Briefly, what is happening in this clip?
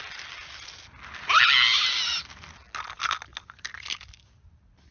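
A runaway train effect.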